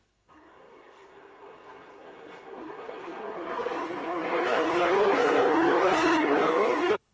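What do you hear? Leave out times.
Formula One car engine running hard, starting suddenly and growing louder, its revs rising and falling.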